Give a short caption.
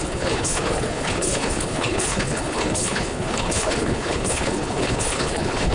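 1904 Sulzer tandem-compound steam engine running steadily at a slow, even pace, driving its flywheel generator.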